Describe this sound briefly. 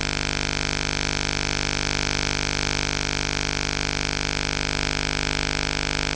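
Steady electrical hum with hiss, from a Betamax tape transfer that carries no programme sound.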